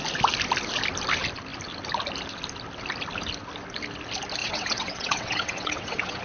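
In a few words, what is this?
water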